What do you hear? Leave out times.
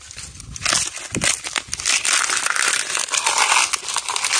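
Close-up eating sounds: crackly chewing and crumpling as a thin flatbread filled with biryani rice is bitten and munched.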